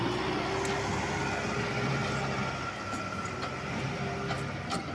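Kubota tractor's diesel engine running steadily under load as it pulls a disc plough through wet soil, with a few sharp knocks, the loudest near the end.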